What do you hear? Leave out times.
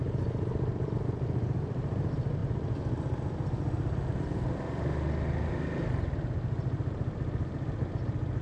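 Motorbike street traffic: a steady low rumble of engines.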